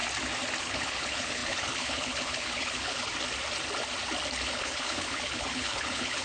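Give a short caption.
A small rocky stream, its water trickling and splashing steadily over a rock ledge into a shallow pool.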